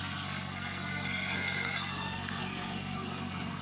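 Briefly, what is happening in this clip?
Farm tractor's diesel engine running steadily at an even pitch.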